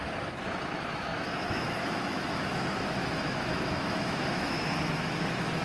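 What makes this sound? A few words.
fire engine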